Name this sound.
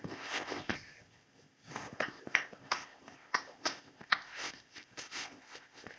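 pop-it fidget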